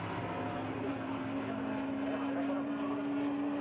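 Open-cockpit prototype race car engine at high revs, one sustained note that climbs slowly in pitch as the car accelerates along the track.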